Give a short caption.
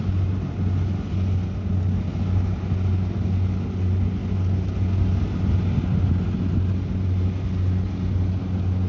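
Kubota rice combine harvester running while it harvests: a steady low engine drone with an even, fast pulsing, over a haze of machine noise.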